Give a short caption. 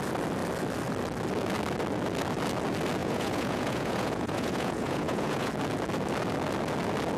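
Small motorboat running at speed.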